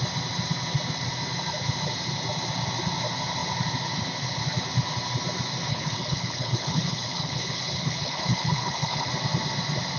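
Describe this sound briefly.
Steady faint hiss with a soft low crackle underneath, without any distinct event: background noise.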